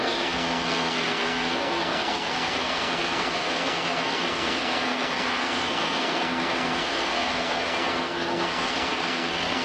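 Wooden-shoe copying lathe running: its fast-spinning knives carve a blank of fresh green wood into a clog by tracing a model shoe. The sound is a steady, loud machine whir with a low hum that wavers slightly in pitch.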